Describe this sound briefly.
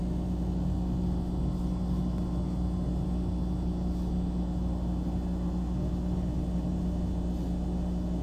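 Laser cutter running while it cuts a wooden board: a steady low hum from the machine, unchanging in level throughout.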